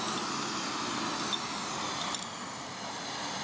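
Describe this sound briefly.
Gas torch burning with a steady, loud hiss, heating a conrod's small end for a shrink-fit gudgeon pin.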